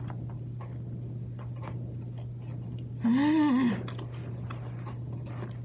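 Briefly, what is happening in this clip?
A person chewing and biting food, with small clicks of wooden chopsticks and mouth sounds, over a steady low hum.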